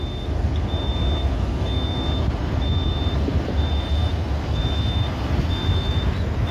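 A vehicle's reversing alarm beeping, one high tone about once a second, over a steady low rumble.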